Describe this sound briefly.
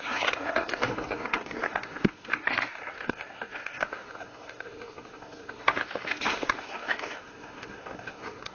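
A ball rolling and rattling inside a plastic circuit-track cat toy as a kitten bats at it, with quick clicks and clacks against the plastic.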